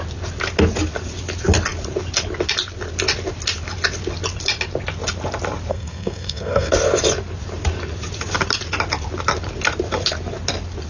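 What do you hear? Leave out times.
A metal spoon scraping and clicking against the inside of a beef marrow bone as the marrow is dug out.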